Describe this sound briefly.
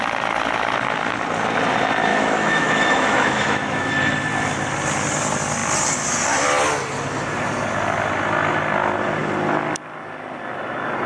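Bell 412 helicopter flying, with a steady drone of rotor and turbine.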